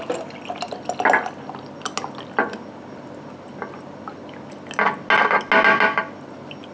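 Bacon grease poured from a metal tray into a glass jar: dripping and trickling, with sharp clinks now and then as the tray's edge knocks against the jar rim. The clinks come as a quick, louder run about four and a half to five and a half seconds in.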